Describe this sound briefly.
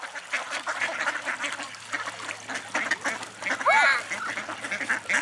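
A large flock of mallard ducks quacking and calling in a busy, continuous chatter of short calls.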